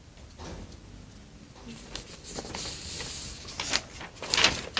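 Sheets of paper being handled and shuffled: a few faint, crisp rustles that start about halfway through and grow louder near the end, after a near-silent start.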